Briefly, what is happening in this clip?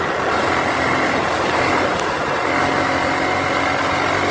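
Motorcycle engine running while riding, with steady wind and road noise; the engine's pitch shifts up and down with speed.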